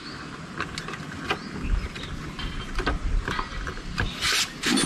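Scattered light clicks and knocks as plastic and metal parts of a motorcycle's tail section are handled, with a brief louder scrape about four and a half seconds in.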